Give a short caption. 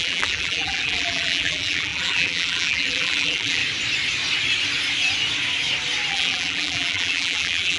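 Dense, unbroken chorus of hundreds of small birds chirping and chattering together in one tree, the noise of a communal evening roost.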